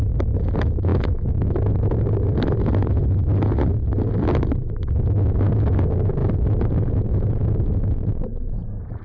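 Wind buffeting and water spray battering an action camera mounted on a slalom water ski, as the ski cuts across the water under tow. Loud and rough, with many sharp splash hits, easing about a second before the end.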